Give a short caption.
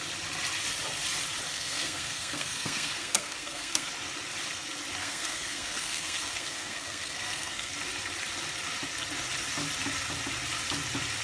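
Marinated chicken drumsticks sizzling in hot oil in a steel wok, being turned with chopsticks; a steady frying hiss.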